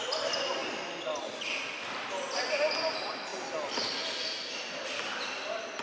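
Basketball game in a gym: indistinct voices of players and spectators echoing in a large hall, with short high squeaks from sneakers on the hardwood floor and a basketball bouncing.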